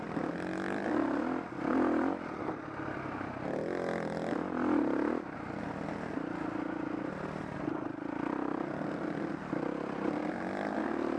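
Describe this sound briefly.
Off-road motorcycle engine running at varying revs.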